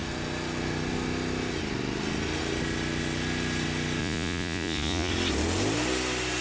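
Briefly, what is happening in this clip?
Wood-Mizer LT35 portable band sawmill running.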